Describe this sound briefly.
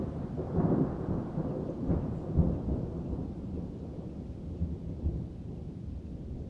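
Thunder.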